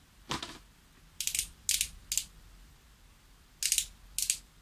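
Ellis Faas Glazed Lips gloss pen being twisted: short bursts of ratcheting clicks from its twist mechanism, three in quick succession and then two more, as the gloss is wound up towards the brush applicator. A brief handling noise comes just after the start.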